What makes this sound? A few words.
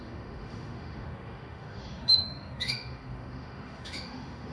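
finch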